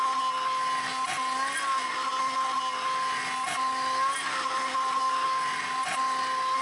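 CNC mill spindle running while an end mill cuts 4140 alloy steel: a steady whine that sags briefly in pitch a few times as the cut loads it, with sharp ticks about every second and a bit.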